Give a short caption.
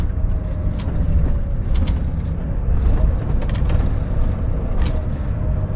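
Volvo FH 460 truck driving slowly, heard from inside the cab: steady low diesel engine and tyre noise with scattered sharp clicks and rattles.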